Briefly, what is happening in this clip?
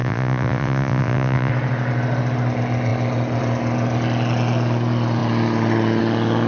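Valmet tractor's diesel engine running flat out under full load as it hauls a weight-transfer sled in a tractor pull, its revs held nearly steady throughout.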